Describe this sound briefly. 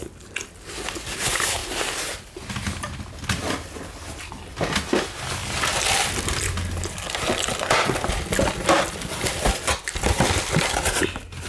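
Close-miked eating sounds: chewing a fried chicken sandwich and fried chicken, with paper food wrappers and a cardboard box crinkling and rustling as they are handled.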